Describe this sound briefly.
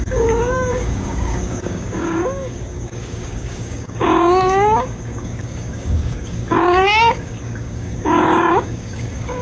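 A cat meowing repeatedly: about eight short calls, several rising in pitch.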